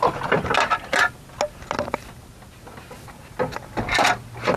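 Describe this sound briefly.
Hand tools working a fastener loose behind a pickup's front bumper: a few isolated sharp clicks.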